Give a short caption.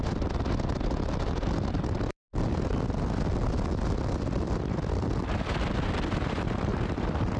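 Single-cylinder Hero Xpulse motorcycle cruising on a highway.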